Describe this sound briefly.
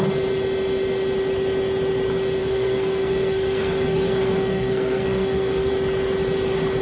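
Daewoo Puma 12L-B CNC lathe powered up and running, giving a steady, even hum on a single tone. A few short clicks or knocks break in.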